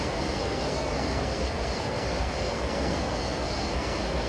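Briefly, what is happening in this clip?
Steady low rumble of outdoor background noise, even throughout, with no distinct calls or knocks standing out.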